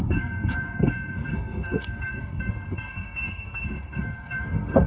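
Railroad crossing bell starts ringing about a third of a second in, quick even strokes at about four a second, over the low rumble of passenger coaches rolling past on the rails. Louder wheel thumps come near the end.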